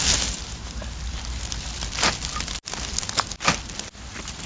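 Rustling and crackling on dry leaf litter, then a bundle of dry sticks being set down and handled, with a few sharp wooden knocks about halfway through and a little later.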